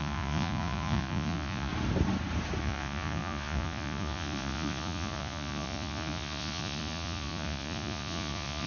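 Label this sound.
wheel loader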